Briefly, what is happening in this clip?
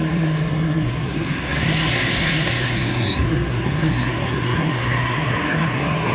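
Sydney Trains double-deck electric passenger trains. One pulls away with a steady electric hum that turns into a rising motor whine as it picks up speed.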